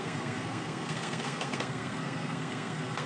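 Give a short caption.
Steady rushing whir of a high-power tube amplifier's cooling blower.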